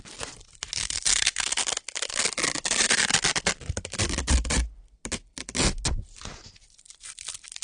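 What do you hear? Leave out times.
Hook-and-loop (Velcro) circles, a black loop side and a red hook side, being peeled apart and pressed together close to the microphone: crunchy, crackling rips in long stretches with a few brief pauses between.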